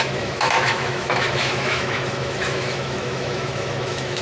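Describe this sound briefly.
Cooking in an All-Clad stainless steel pan on a gas stove: tongs click and clink against the pan, and melting butter sizzles faintly.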